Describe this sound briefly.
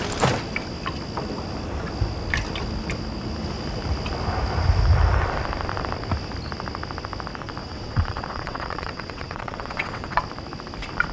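Water sloshing and gurgling in a canteen as a man drinks from it.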